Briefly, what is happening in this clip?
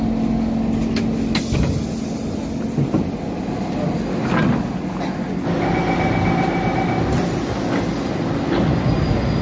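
Siemens C651 metro train standing at an elevated station.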